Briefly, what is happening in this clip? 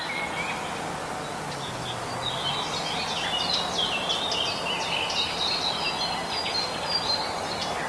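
Outdoor woodland ambience: several small birds chirping and twittering in repeated short phrases over a steady background hiss.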